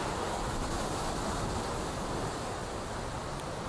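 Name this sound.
ocean surf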